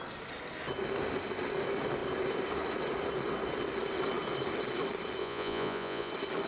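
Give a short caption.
Many vintage portable record players running with no records on them. The noise of their needles and turntable mechanisms comes through their small built-in speakers as a dense rattling noise.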